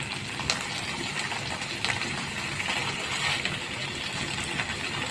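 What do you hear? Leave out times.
Yogurt and mustard-paste masala sizzling steadily in a frying pan, with a few light clicks as hilsa steaks are laid into it.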